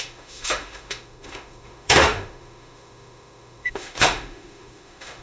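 A microwave oven door shuts with a sharp knock about two seconds in. Near four seconds a single short keypad beep is followed by another click as the oven is set to heat.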